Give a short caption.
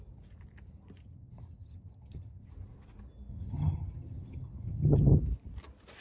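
Close-up chewing and small mouth clicks of a man eating a burger.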